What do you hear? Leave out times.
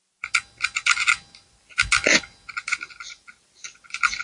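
Knife and gloved hands working a yellowtail fillet.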